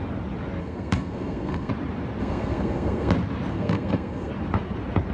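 Aerial fireworks shells bursting: two loud sharp bangs, about a second in and about three seconds in, with several smaller bangs between and after them, over steady background noise.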